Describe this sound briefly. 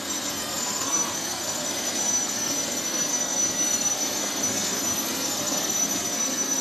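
Offshore catamaran powerboat's engines running at low speed, a deep rumble under a steady high-pitched whine.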